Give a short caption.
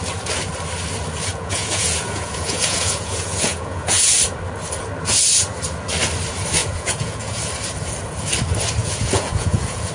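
Sheets of paper being handled and folded.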